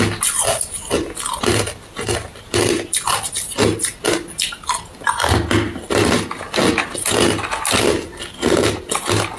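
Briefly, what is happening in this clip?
Hard clear ice being bitten and chewed.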